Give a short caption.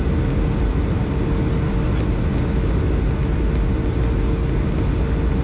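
Steady cabin noise inside a Boeing 757 in flight.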